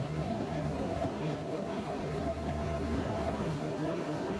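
A BAe Jetstream 31's Garrett TPE331 turboprop engine heard from inside the cabin, running at steady taxi power. It makes a steady high whine over a low propeller drone.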